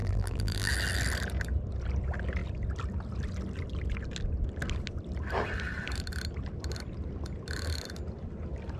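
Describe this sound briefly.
Spinning fishing reel being cranked in several short bursts, a whirring with a steady pitch each time, over a low steady rumble and water lapping on a rocky shore.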